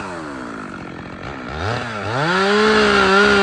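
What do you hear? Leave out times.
Stihl MS 462 C two-stroke chainsaw cutting wood.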